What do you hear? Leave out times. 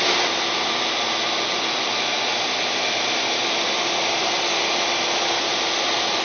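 Shaper Origin handheld CNC router running steadily as it carves into red oak, a steady whine over a hiss.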